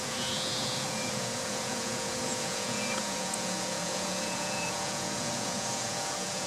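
A steady rushing noise, with a few faint long-held ringing tones and some short faint high chirps over it.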